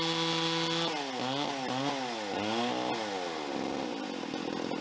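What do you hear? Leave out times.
Ported Stihl MS460 Magnum chainsaw with a bark box and gutted muffler running on a dyno, revved up and down over and over.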